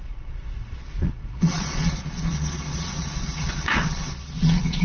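Bathroom basin tap turned on about one and a half seconds in, water running into the sink. A sharp clack about two seconds later.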